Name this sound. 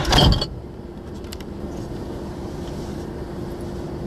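wind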